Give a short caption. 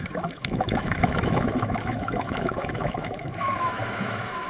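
Scuba diver breathing through a regulator underwater.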